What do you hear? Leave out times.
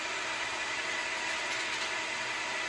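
Personal bullet-style blender motor running steadily while blending a smoothie with frozen banana and ice.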